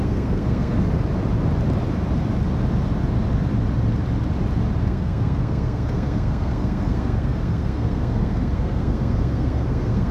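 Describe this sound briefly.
A car ferry's engines running under way, heard from on board as a steady low rumble.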